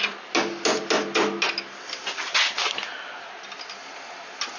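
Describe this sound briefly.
Steel hammer tapping a punch against a roll pin in a John Deere 826 snow thrower's wheel drive, to knock the pin out.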